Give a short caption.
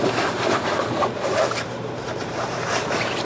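Clothing rustling as a just-unzipped jacket is taken off, with a few soft handling noises.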